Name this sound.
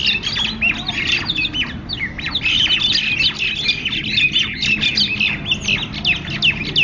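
myna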